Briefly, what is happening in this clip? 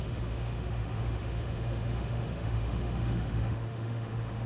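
Diesel engines of a JCB 3DX backhoe loader and farm tractors running steadily with a deep, low hum.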